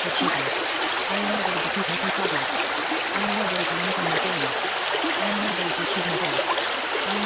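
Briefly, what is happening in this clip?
Steady rush of running water, like a stream, with a faint, low voice murmuring underneath in short repeating phrases: the buried affirmations of a subliminal track.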